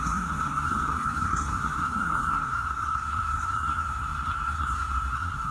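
Chorus of Brood X 17-year periodical cicadas: a steady, unbroken drone held at one pitch, with a low rumble underneath.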